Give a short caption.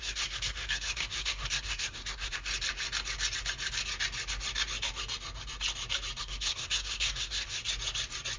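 A copper printing plate being rubbed by hand with an abrasive to clean and polish its surface: a fast, continuous back-and-forth scratching, with brief pauses a few times.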